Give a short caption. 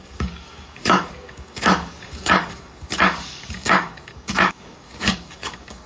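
Kitchen knife chopping on a plastic cutting board.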